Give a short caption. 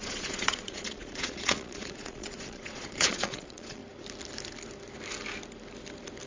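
Clear plastic bag and tissue-paper wrapping crinkling as they are pulled off a model bus by hand.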